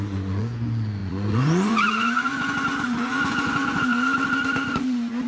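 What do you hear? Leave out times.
Turbocharged Honda Civic's engine revving up and down in waves.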